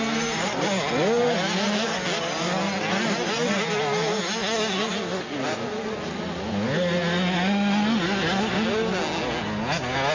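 Several motocross bikes' engines revving hard, their pitch rising and falling again and again as the riders accelerate and shift, with more than one bike heard at once.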